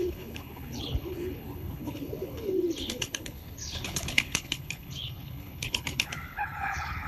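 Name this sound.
pigeon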